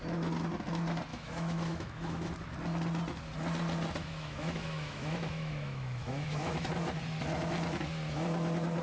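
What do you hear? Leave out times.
Car engine being revved hard.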